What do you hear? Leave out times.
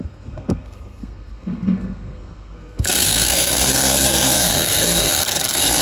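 Plastic trim and clips around a BMW X5's cabin-filter housing being handled and refitted: a string of clicks and knocks.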